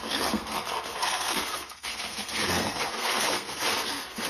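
Paper wrapping rustling and crinkling, with cardboard rubbing, as a shoe box is opened and the paper inside pulled back, in a run of irregular swells.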